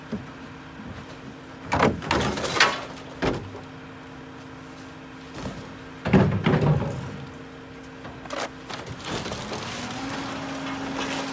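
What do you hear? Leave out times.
Split rear-loader garbage truck's engine idling while recyclables are tipped by hand into the hopper.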